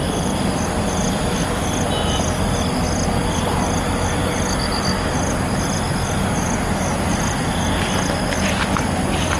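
Insects calling: a high cricket-like chirp repeating about twice a second over a steady high insect hum, with a low background rumble. A single sharp click comes about eight and a half seconds in.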